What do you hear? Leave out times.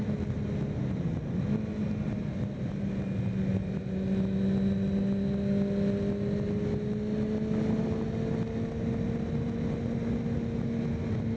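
Kawasaki Ninja ZX6R inline-four engine running at a steady cruising note while riding, with wind noise on the microphone.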